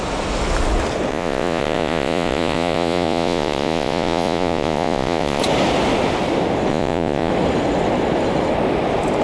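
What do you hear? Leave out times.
Ocean surf washing in over a sandy beach.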